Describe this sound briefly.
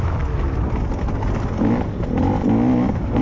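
TM 300 two-stroke motocross bike's single-cylinder engine, ridden hard: it revs up in repeated rising sweeps through the gears and drops back between them, under a steady low rumble.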